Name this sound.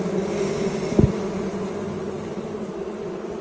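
honeybees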